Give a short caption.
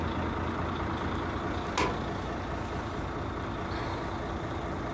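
Heavy truck's diesel engine idling steadily with a low hum.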